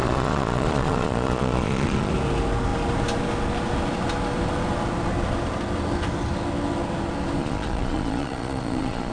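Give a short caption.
Iveco Urbanway 18 articulated city bus idling at a stop.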